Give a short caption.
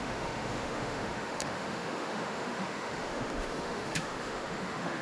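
Creek water running steadily.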